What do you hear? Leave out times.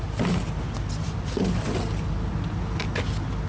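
Cardboard packing being handled and a chainsaw lifted out of its box: a few short knocks and rustles spread through.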